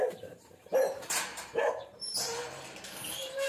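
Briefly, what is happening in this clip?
Dog barking several times.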